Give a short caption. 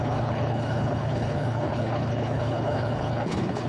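Tank's diesel engine running steadily at idle close by: an even, deep pulsing rumble with a thin steady whine above it.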